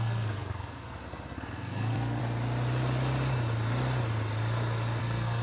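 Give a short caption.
Small motorbike engine running during a ride, its pitch rising and falling as the throttle opens and eases off several times, over steady wind and road noise.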